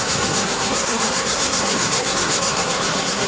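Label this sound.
pastel drawing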